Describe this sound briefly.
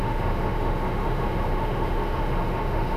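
Mitsubishi Fuso Aero Bus KL-MS86MP coach's V8 diesel engine idling steadily, with a thin steady high tone above it.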